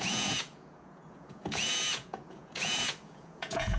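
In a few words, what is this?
power drill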